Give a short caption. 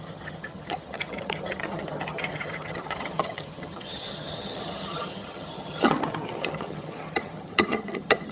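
Cleaning rod clicking and scraping against a .22 rifle's action and bore as dry steel wool on a brass jag is worked through the barrel to scrub out lead fouling. Faint, irregular clicks and scrapes.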